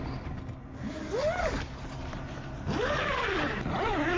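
Rooftop tent's door zipper being pulled shut in two strokes, a short one about one and a half seconds in and a longer one near the end, each rising and then falling in pitch as the pull speeds up and slows.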